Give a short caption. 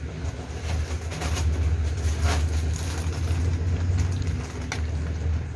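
Scattered light clicks and taps of a metal spoon and fingers against a ceramic bowl and plate as someone eats rice and mussels by hand. Under them runs a steady low hum.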